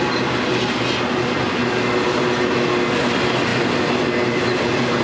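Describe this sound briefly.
Double-stack container train's well cars rolling past: a steady rumble of steel wheels on rail, with a humming tone running under it.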